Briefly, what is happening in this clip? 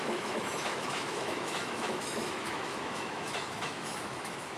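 Diesel-hauled intercity passenger train passing close by, its wheels clattering over rail joints.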